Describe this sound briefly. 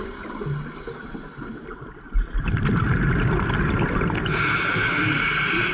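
Scuba diver's regulator breathing heard underwater, with a steady low watery rumble.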